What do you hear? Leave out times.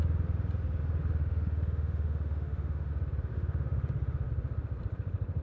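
Royal Enfield Bullet's single-cylinder four-stroke engine running steadily and loudly while the motorcycle is ridden, with a low, even pulse of exhaust beats.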